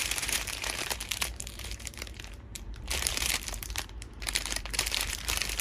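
Clear plastic packaging crinkling and rustling irregularly as it is handled and turned, a bag full of small sealed packets of diamond-painting drills.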